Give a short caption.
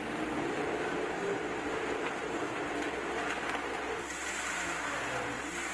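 Countertop blender running at high speed, pulverising a jar packed with leafy greens, beet, apple, ginger and pineapple in water into a smoothie.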